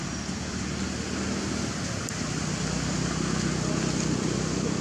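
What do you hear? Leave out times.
Steady outdoor background rumble and hiss, with a few faint clicks.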